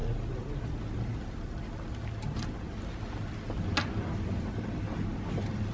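Steady low workshop hum with two short sharp clicks, about two and a half and four seconds in.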